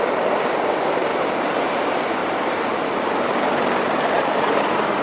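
Large military helicopter flying low overhead: a loud, steady rotor and engine noise that holds level as it passes.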